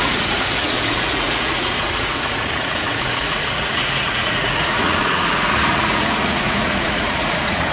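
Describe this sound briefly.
Heavy diesel lorries running and passing, a steady din of engine and road noise with no break.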